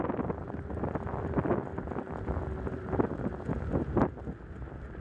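Wind buffeting a compact camera's microphone as a bicycle rolls fast downhill, a gusting rumble. A faint steady tone runs through the first half.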